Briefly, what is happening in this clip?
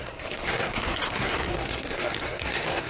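Clear plastic zip-top bag of shredded cheese, flour and spices being shaken by hand: continuous crinkling of the plastic with the irregular patter of the cheese shreds tumbling inside.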